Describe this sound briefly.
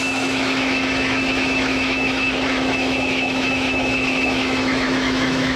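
Handheld air blower running steadily with a constant whine over the rush of air, blowing water off a motorcycle's drive chain.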